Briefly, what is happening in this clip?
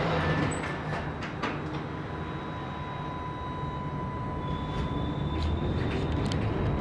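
Electric tram pulling away from a stop and picking up speed, heard from inside the car: the motor whine rises slowly in pitch and the running noise of wheels on rails grows steadily louder, with scattered clicks.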